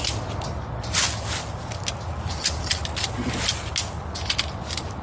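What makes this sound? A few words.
clicks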